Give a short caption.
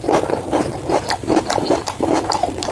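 Close-miked eating sounds of chicken curry and rice eaten by hand: chewing and smacking, with frequent irregular sharp clicks. Squelches come from fingers working the rice and curry on the plate.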